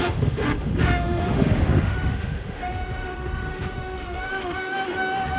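Electric outboard drive of a radio-controlled racing hydroplane whining at full speed with a steady pitch, running a 38 mm plastic prop on a 3S battery. A splashy hiss comes near the start as the boat gets away across the water.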